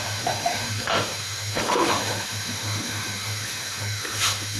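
Whole spices handled in a mesh cloth pouch: a few short taps and rustles, the sharpest about a second and two seconds in, over a steady faint hiss and low hum.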